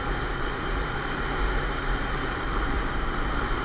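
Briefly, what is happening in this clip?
Motorcycle cruising at steady speed on an open road.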